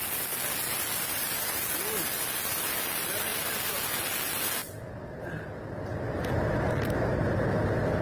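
Compressed air hissing out of a SATA RP spray gun held open, a steady whistling hiss that cuts off abruptly about four and a half seconds in, leaving a lower steady background noise.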